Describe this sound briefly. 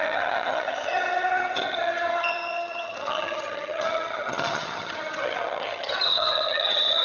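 Futsal in an echoing sports hall: players calling out, sneakers squeaking on the wooden floor, and the ball thudding off feet and floor.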